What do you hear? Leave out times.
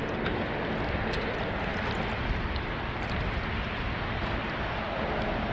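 Steady wind noise on the microphone on an open jon boat.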